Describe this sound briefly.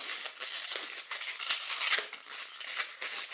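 Latex 260 twisting balloons being squeezed and twisted by hand, their small tight bubbles rubbing against each other and the fingers in a steady crackling, with many small sharp clicks.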